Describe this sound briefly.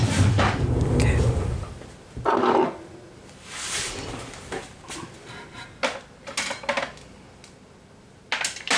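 Nail polish bottles being picked through and set down: irregular clinks, knocks and short rattles of small bottles against each other and a hard surface.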